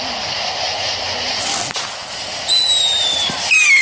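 A whistling firework going off: a sharp pop about halfway through, then a short high whistle, then about a second later a louder whistle that slowly falls in pitch and carries on.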